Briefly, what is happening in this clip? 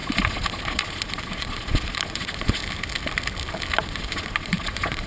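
Underwater sound heard through an action-camera housing.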